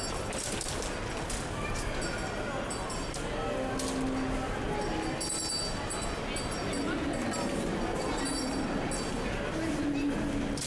Santa-Claus is giving chocolates in the very busy Paris Montparnasse station.